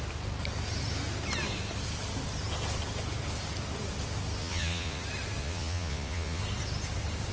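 Outdoor ambience with a steady low hum, and birds calling a few times in short, high, falling chirps.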